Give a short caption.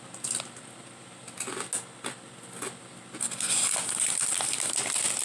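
Food packaging crinkling as it is handled, in two bouts.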